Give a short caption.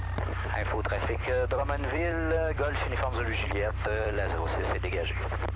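Cessna 152's four-cylinder Lycoming engine and propeller running at low taxi power, a steady low drone heard in the cockpit.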